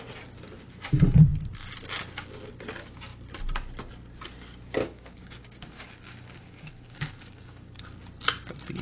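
Handling noise from unpacking a Pokémon card tin: plastic wrapping crinkling and tearing, with scattered small clicks and taps of cardboard and tin, and a dull bump about half a second in.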